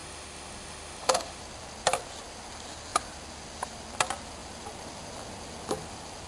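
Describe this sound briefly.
Sharp clacks of a plastic toy sword being struck in a play sword fight, about seven at uneven intervals over a faint background hiss.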